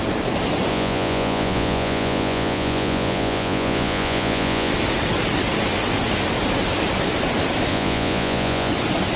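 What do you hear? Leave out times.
Rushing water of a forest stream and waterfall.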